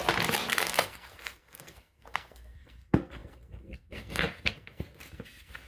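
Brown kraft paper wrapping torn and crumpled off a cardboard box. There is a dense rustling rip through the first second or so, then scattered crinkles and short tears, the sharpest about three seconds in.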